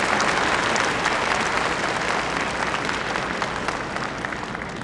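Auditorium audience applauding, the clapping slowly dying away.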